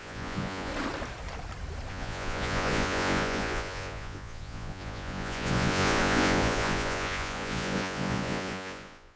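Sea waves breaking and washing up on a sandy beach, the surf rising and falling in swells, then fading out near the end.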